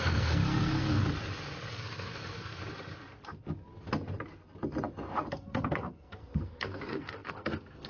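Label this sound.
power tool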